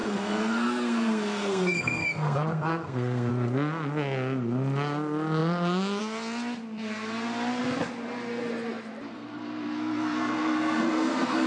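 Rally car engine at high revs, its pitch dropping and climbing again and again as the driver brakes, downshifts and accelerates through the gears. A brief high squeal sounds about one and a half seconds in.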